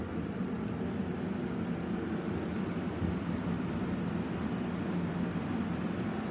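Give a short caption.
Ro-ro passenger ferry's engines running steadily at berth: a constant low drone carrying several steady tones, with a hiss above.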